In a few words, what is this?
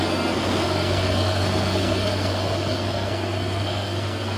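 truck engine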